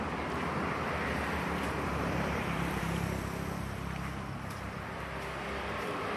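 Steady rumble of road traffic going by, with a low hum and no clear individual events.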